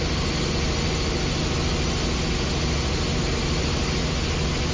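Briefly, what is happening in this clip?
Helicopter in cruising flight heard from inside the cabin: a steady, loud mix of engine and rotor noise with a constant low hum and a faint thin high whine, unchanging throughout.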